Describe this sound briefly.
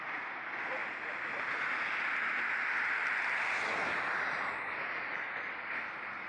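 Road traffic passing on a city street.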